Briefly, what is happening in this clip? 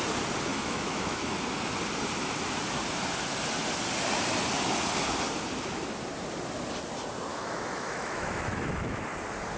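Sea surf breaking and washing up the shore.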